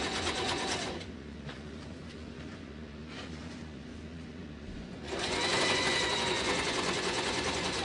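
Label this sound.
sewing machine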